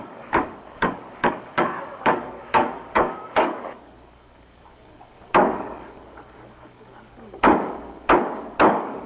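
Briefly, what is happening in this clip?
Hammer driving nails into wood.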